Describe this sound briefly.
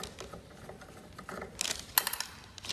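Ceiling fan's metal mounting hardware and a screwdriver being handled: scattered light clicks and clinks with brief scraping rustles.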